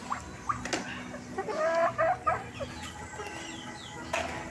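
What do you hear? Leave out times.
Domestic poultry calling: a quick run of repeated clucking notes.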